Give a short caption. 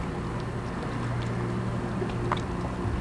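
Steady rushing of a river in flood.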